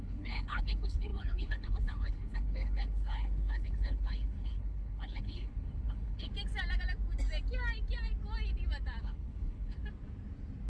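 Steady low rumble of a car driving, heard from inside the cabin, with people talking over it.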